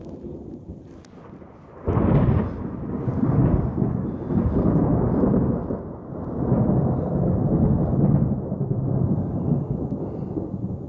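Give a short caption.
Thunder: a low distant rumble.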